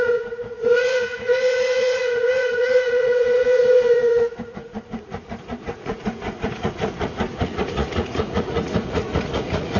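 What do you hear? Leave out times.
Small steam locomotive No. 242 working steadily.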